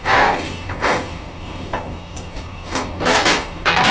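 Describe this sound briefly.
Chimney inspection camera and its cable scraping and knocking against the inside of a furnace flue as it is lowered.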